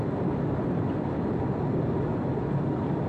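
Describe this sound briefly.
Postojna Cave tourist train running steadily along its narrow-gauge track, a continuous rumble and rattle of the carriages and wheels on the rails.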